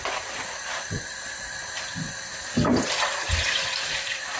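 Milk pouring from a plastic jug into a large nonstick pot, splashing into the liquid as it fills, with a short louder burst about three seconds in.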